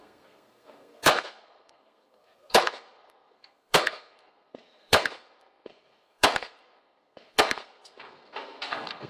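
Tanfoglio Stock 2 Xtreme 9mm pistol firing 115-grain Winchester factory rounds: six single shots spaced a second or more apart, each ringing briefly. Lighter knocks and clatter follow near the end.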